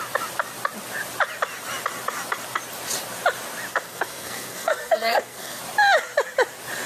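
A quick run of sharp tongue clicks, about a dozen over four or five seconds, then two short vocal sounds that waver in pitch about four and a half and five and a half seconds in.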